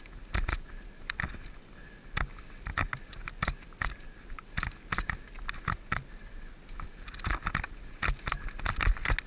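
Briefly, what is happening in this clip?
Mountain bike rattling and clattering over rough ground while being ridden in a cross-country race: a dense, irregular run of knocks and rattles over a steady low rumble.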